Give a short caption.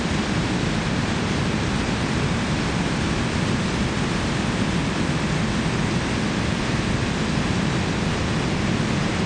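Narva Falls: a broad waterfall on the Narva River at high flow, with water pouring over a wide rock ledge into churning rapids. A loud, steady rush of falling water.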